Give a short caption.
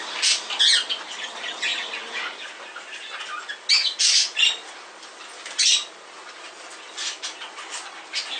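Pet parrots, a white cockatiel and a small blue parrot preening each other, giving many short, high chirps and squawks.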